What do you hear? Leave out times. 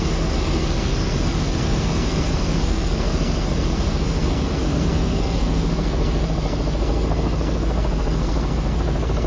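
Helicopter in flight: its engine and rotor make a loud, steady, unchanging noise.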